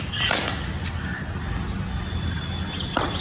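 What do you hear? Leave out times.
Cricket ball knocking on the bat and the concrete practice pitch during net throwdowns: a series of single sharp knocks spread through.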